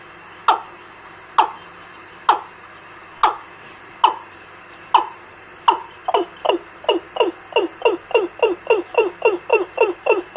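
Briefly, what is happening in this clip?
A recorded fowl (gà) call played through a bird-trapping amplifier and its speaker as a lure.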